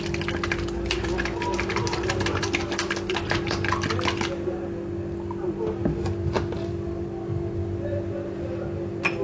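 Small glass bottle of oil and spices shaken by hand, a quick run of light clicks and taps for about four and a half seconds, followed by a few single taps of glass and plastic as the bottle is handled and a dropper is fitted. A faint steady hum runs underneath.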